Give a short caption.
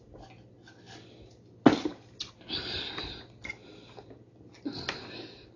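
Close-up eating sounds: chewing, and a fork clinking and scraping on a plate.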